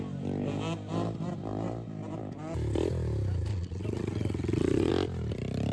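Small single-cylinder pit bike engines revving repeatedly, the pitch sweeping up and down several times.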